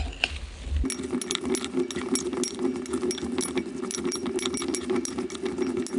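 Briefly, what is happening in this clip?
Two metal spoons clinking and scraping against a glass mixing bowl as raw potato wedges are tossed in spices, in quick irregular clinks.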